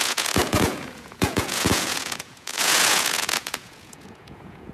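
Brothers Quest canister aerial shells breaking overhead. Several sharp booms land about a half and one and a half seconds in, among stretches of dense crackle that die away about three and a half seconds in.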